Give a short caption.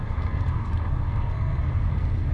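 Inside the cabin of a BMW 530d at speed on a race track: the straight-six turbodiesel engine drones loudly under load, mixed with road and tyre noise. Its pitch climbs a few times as the car accelerates.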